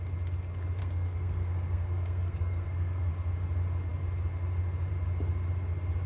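Steady low hum, with a few faint ticks and light plastic-bag rustling as glutinous rice flour is poured into a plastic measuring cup.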